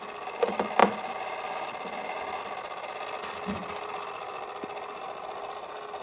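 Spring-driven clockwork of an antique fly trap running with a steady mechanical whir. Two sharp knocks come about a second in.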